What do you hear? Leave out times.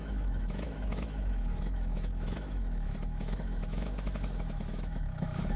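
A 1964 Lambretta Series 3 scooter's two-stroke single-cylinder engine running on the move with its side panels off, its pitch rising a couple of times as it accelerates, with a clattery edge.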